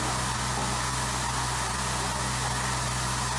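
Steady hiss with a low mains-like hum from an old 16mm film soundtrack, with a brief faint sound right at the start.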